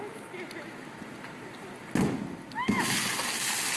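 A liquid nitrogen bottle bomb goes off in a water-filled trash can. There is a single sharp bang about halfway through, and about a second later a loud spray and splash of water and fog bursting out and falling back.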